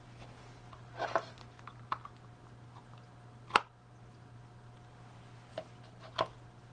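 Handling sounds of a Leatherman Sidekick multitool being slid into a stiff wet-molded leather belt sheath and the sheath set down on a wooden slab: a handful of short clicks, knocks and leather scuffs, the sharpest about three and a half seconds in.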